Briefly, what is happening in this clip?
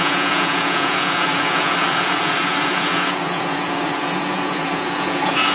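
Laser skin-resurfacing machine running with a steady electrical hum and whine.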